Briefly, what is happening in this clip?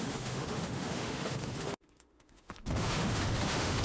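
Aluminium foil crumpled and crinkled right against the microphone.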